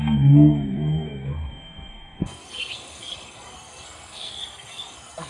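A loud, low, wavering moan lasting about a second and a half, followed by a sharp click and then faint high chirping.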